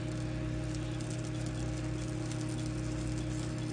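Egg omelette with mushrooms, spinach and broccoli sizzling in olive oil in a nonstick frying pan, a steady frying hiss with fine crackles, over a steady low hum.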